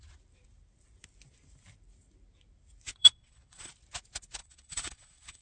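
A single sharp clink of a metal part against a glass jar of acetone about three seconds in, with a brief ringing tone. After it come light, irregular rustling and scraping sounds as a threaded shaft is wiped with a paper towel.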